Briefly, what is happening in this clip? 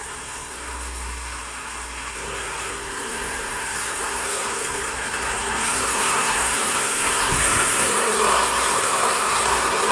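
Steam jets of a Microcosm aeolipile (Hero's engine) model hissing as the sphere spins, growing steadily louder.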